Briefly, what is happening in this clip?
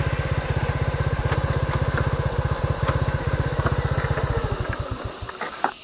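Motorcycle engine running with a steady low throb.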